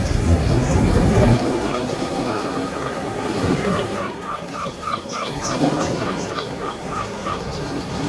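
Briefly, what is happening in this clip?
Birds calling outdoors: a run of about a dozen quick repeated notes early on, and clusters of high chirps several times, over a steady rush of wind-like outdoor noise.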